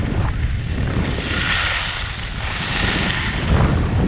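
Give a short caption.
Wind rushing over the GoPro's microphone during a fast ski descent, a heavy steady rumble.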